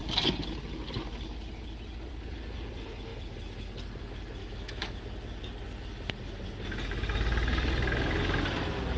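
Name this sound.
tractor engine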